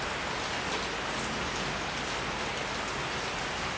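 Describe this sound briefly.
Steady rain, an even, dense hiss of falling drops.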